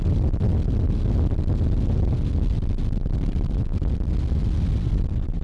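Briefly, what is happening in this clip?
Strong sea wind buffeting the microphone in a steady low rumble, with a boat's engine running beneath it.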